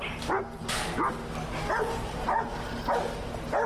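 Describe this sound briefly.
Kennel hunting dogs barking and yipping repeatedly, several voices overlapping in short, irregular barks over a steady low hum.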